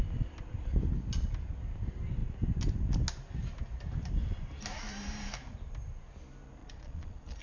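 Cordless drill with a socket running bolts into the thermostat housing on a Mazda Miata cylinder head. Knocks and rumble of handling come first, then a short run of the drill's whine about five seconds in and another at the end.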